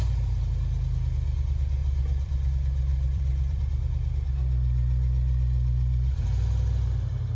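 Range Rover P38's engine running just after starting, a steady low rumble heard from behind the car at the exhaust. Near the end the car pulls away and the sound drops a little.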